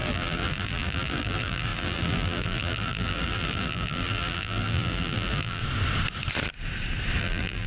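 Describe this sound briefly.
Wind rushing over a body-mounted camera's microphone in wingsuit flight.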